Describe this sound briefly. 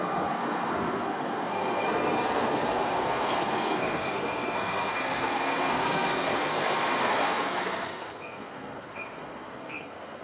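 Light-rail train passing close by.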